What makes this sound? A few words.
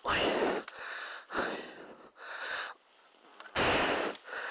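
breathing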